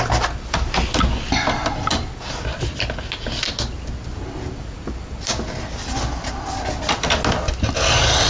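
Light clicks and taps of patterned paper being positioned on a paper trimmer, then, about 8 seconds in, the trimmer's sliding blade drawn along the track, cutting through the paper with a brief scraping hiss.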